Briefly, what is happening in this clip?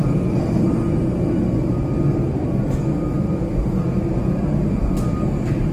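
Steady low mechanical drone with a faint steady hum, as of aircraft and jet bridge air-handling machinery, heard walking from the aircraft door into the jet bridge.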